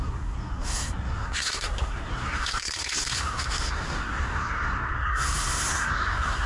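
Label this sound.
spray can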